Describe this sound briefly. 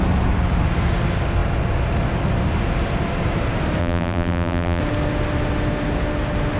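Loud, steady wind rush over an airborne camera, with the faint steady hum of a model aircraft's motor underneath.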